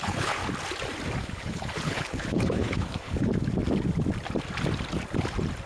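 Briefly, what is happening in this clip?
Wind buffeting the microphone over water sloshing and splashing as a man wades through icy shallow water.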